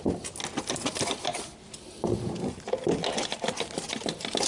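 Irregular metallic clicks and knocks as a car driveshaft is tugged and worked by hand to pull it out of the gearbox. The joint comes apart instead of the shaft sliding free.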